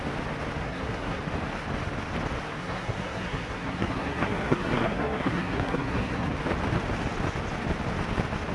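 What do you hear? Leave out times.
Heavy wind rush on a sport bike's camera microphone at road speed, over the bike's engine running at a steady cruise, its note drifting slightly in pitch.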